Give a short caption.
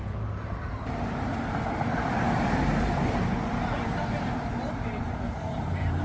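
Compact track loader's diesel engine running as the machine creeps along.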